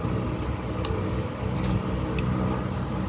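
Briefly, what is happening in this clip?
Small handheld rechargeable fan running with a steady low hum.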